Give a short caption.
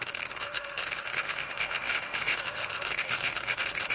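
Motor and propeller of a radio-controlled Extra 300 model airplane running as it taxis on asphalt, heard from a camera mounted on the model, with a steady hum and constant rattling.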